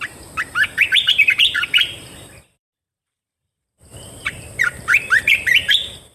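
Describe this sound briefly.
Olive-winged bulbul singing.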